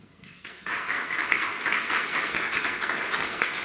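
An audience applauding, breaking in suddenly about a second in and then holding as dense, steady clapping.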